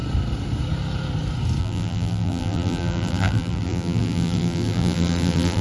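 ATV engine running, its note rising and growing louder over the second half.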